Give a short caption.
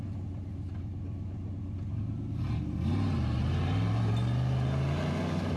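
Off-road rig's engine idling.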